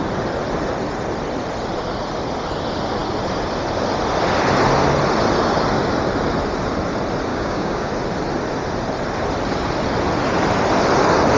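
Sea surf breaking on a beach, a steady wash that swells twice, about four and a half seconds in and again near the end.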